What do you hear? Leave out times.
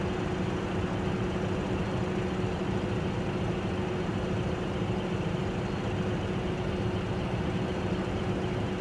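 Diesel engines of two coupled shunting locomotives idling steadily.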